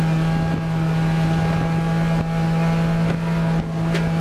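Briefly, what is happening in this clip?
Race car engine heard from inside the cockpit while lapping a track.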